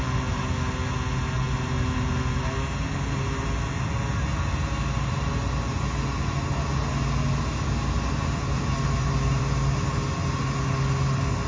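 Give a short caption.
A passenger ferry's engine running steadily under way, a constant low drone over a continuous rush of noise.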